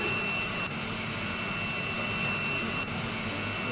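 Steady whirring machine noise with a thin high-pitched whine running through it, like a small electric motor or blower, dipping briefly twice.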